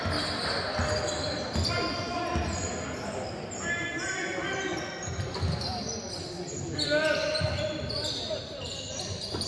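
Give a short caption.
A basketball bouncing repeatedly on a sports-hall floor as players dribble and pass during a game, echoing in the large hall. Players' voices call out over it.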